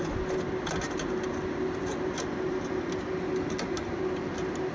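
A few sharp clicks and taps as a rear SAS backplane board is worked into its slot in a Dell PowerEdge R720XD server chassis, over a steady background hum.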